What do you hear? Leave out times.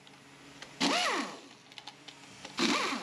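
Power tool running out Torx case bolts on an FW6AEL automatic transmission.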